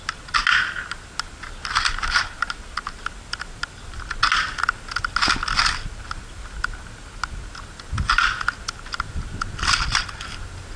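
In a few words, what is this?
airsoft gun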